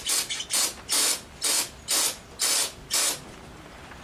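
Aerosol cleaner sprayed in a run of short hissing bursts, about two a second, to degrease the parts of hydraulic fluid before applying Loctite. One sharp click comes near the end.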